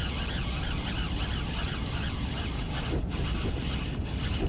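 Wind buffeting the microphone, over the whir of a baitcasting reel being cranked steadily as a small, unresisting fish is reeled in. A few light clicks near the end.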